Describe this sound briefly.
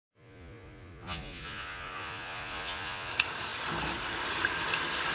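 Fresh-cut potato chips dropped into oil heated to about 360°F in a saucepan.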